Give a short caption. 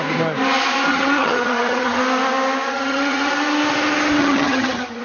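Rally cars driven flat out on a tarmac stage. The engine note climbs hard and drops back at each gear change, over and over, and the sound jumps a few times as one pass gives way to another.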